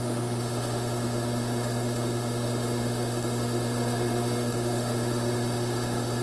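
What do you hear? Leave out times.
TIG welding arc giving a steady electrical hum as the corner of a tubing joint is welded with filler rod.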